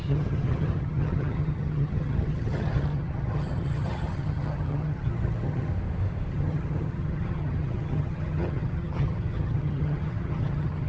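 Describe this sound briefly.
Toronto subway train running between stations: a steady low rumble of wheels on the rails and running gear, with a few faint clicks.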